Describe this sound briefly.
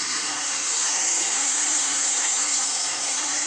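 Electric heat gun running steadily, its blower making a rush of air with a steady hum, as it blows hot air onto a plastic chair joint to soften the plastic for a repair.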